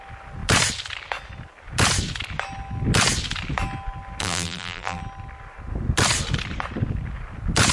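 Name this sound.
rifle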